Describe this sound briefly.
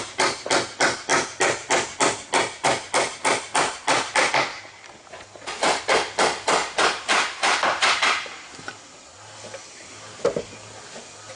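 Hammer driving nails into wooden planks.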